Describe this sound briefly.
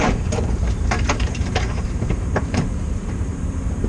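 A front door being opened as they go indoors: a scatter of sharp clicks and knocks.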